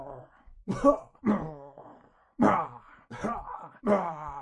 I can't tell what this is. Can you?
Sound effects > Human sounds and actions
voice grunts
Recording of myself making typical "arena shooter" grunting sounds, mildly processed, mono only.
groan, grunt, hurt, moan, ouch, ow, pain